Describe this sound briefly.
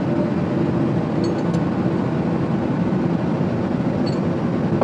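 Steady factory machinery hum with scattered light metallic clinks and a few knocks as steel engine connecting rods are handled, laid on a measuring bench and fitted with a gauge.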